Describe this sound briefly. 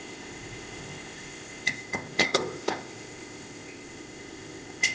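Metal wok clinking and knocking against the gas stove's grate as it is handled and tilted to spread the oil.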